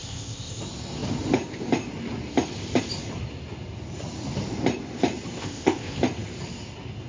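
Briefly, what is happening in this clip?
Passing Pullman train coaches, their wheelsets clicking over rail joints in quick pairs over a steady rolling rumble.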